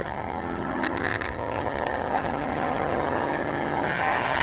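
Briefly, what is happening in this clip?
Petrol-powered ice auger engine idling.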